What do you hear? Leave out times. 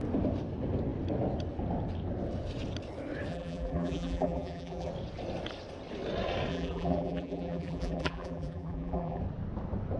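Heavy low rumble of wind buffeting the microphone, with knocks and scraping as a heavy barnacle-crusted metal bar on a magnet-fishing rope is hauled up and dragged over a concrete seawall.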